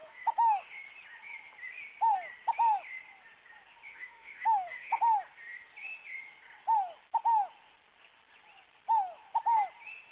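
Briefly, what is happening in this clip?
Scaled dove (fogo-apagou) singing.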